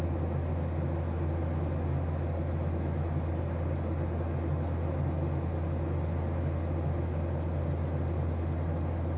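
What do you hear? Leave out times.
Airliner's turbofan engines and rushing airflow heard inside the passenger cabin in flight: a loud, steady low drone with a faint hum on top that does not change.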